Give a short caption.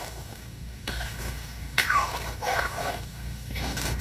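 A long steel ladle stirring and scraping through a fish curry in a karahi.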